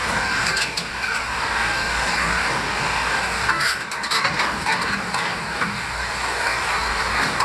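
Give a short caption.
Komatsu crawler bulldozer's diesel engine running steadily under load as it drives up onto a lowboy trailer, with irregular clanks and knocks from its steel tracks on the steel ramp and deck.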